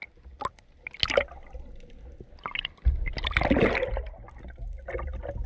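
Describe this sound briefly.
Underwater sound picked up by a speargun-mounted camera: a low rumble of moving water with scattered clicks and knocks from handling the gun and line.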